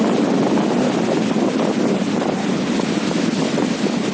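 Steady rush of wind buffeting the microphone, mixed with the wash of sea surf breaking.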